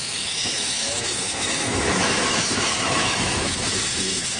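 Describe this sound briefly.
Narrow-gauge steam locomotive venting steam with a loud, steady hiss.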